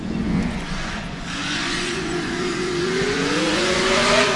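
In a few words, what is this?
off-road vehicle engine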